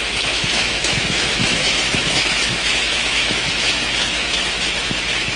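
Audience applauding steadily, a dense patter of many hand claps, over a steady low hum.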